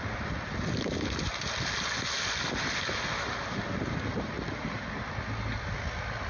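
Wacker Neuson ET90 excavator's diesel engine running as the machine works, under the steady rush of river water pouring over rocks and wind buffeting the microphone. The sound cuts out for an instant near the end.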